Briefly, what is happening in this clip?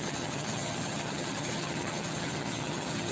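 Belt-driven stone crusher and its stationary engine running steadily as rock is fed in, with an even, unbroken mechanical noise.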